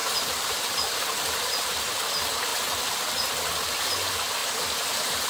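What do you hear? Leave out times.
Water from a wooden flume pouring onto a turning wooden waterwheel and splashing down, a steady rushing flow.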